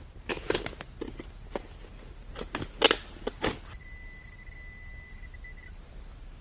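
A run of sharp knocks and scrapes, the loudest about three seconds in, as a spade digs into stony ground. Then a metal detector gives a steady high-pitched tone for about two seconds.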